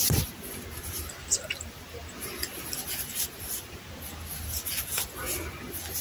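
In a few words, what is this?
crochet hook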